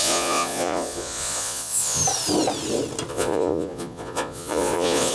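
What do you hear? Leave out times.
Corded hammer drill with a masonry bit drilling through an aluminium flashing into a brick wall's mortar joint. It runs steadily in two long spells, each ending as the motor winds down, with shorter bursts and knocks between.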